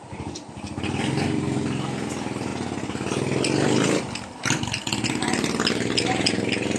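An engine running close by with a dense, even firing pulse. It grows louder about half a second in, drops away briefly around the middle, then picks up again.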